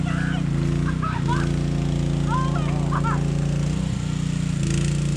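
Small petrol generator powering an electrofishing unit, running steadily, its hum changing pitch a couple of times. Faint voices under it.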